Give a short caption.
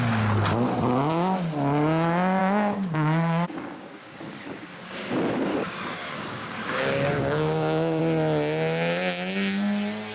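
A run of rally cars, a classic Ford Escort among them, accelerating hard one after another through a tight corner. Their engines rev high and drop back repeatedly through the gear changes, and the sound cuts abruptly from one car to the next several times.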